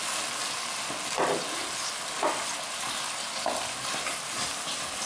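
Minced chicken sizzling in oily masala sauce as it is stirred in a pot with a wooden spatula. The spatula knocks against the pot three times.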